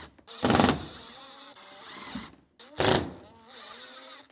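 Makita cordless screw gun driving self-tapping metal screws into a van's sheet-metal roof: the motor whines in three short runs, with two much louder bursts about a second and three seconds in.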